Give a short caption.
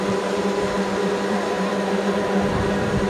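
Slipform concrete paver running as it creeps forward extruding a concrete slab: a steady machine drone with a constant low hum that does not change.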